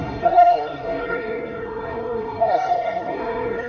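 Train horn sounding two blasts about two seconds apart. Each is a chord of steady tones that opens on a brief higher note and then holds lower.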